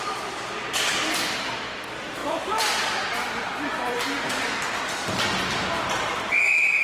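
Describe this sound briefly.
Ball hockey play: sharp clacks of sticks on the ball and on each other, and knocks against the boards, with players shouting to each other.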